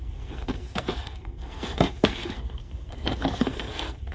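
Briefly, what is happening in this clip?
Boxed die-cast models being handled on a shelf: light clicks and crinkles of plastic-windowed cardboard packaging.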